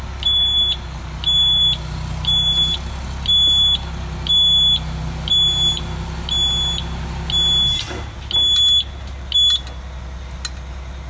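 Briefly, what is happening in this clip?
Loaded dump truck backing up.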